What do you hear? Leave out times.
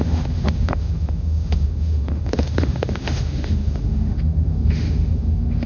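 Steady low rumble of a moving vehicle heard from inside the cabin, engine and road noise.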